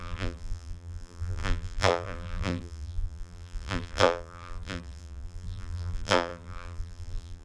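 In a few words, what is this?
gym equipment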